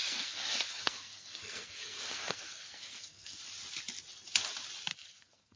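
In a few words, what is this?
footsteps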